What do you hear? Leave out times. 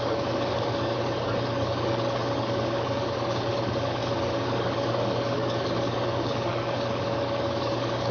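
A small machine running steadily: a constant whirring clatter with a steady hum that does not change.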